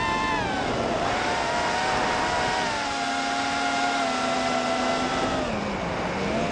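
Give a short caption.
FPV quadcopter's brushless motors and propellers whining through the onboard camera, the pitch rising and falling with the throttle.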